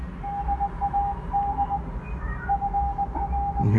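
Morse code: a single steady beep keyed on and off in dots and longer dashes, with a short pause in the middle, over a low background hum.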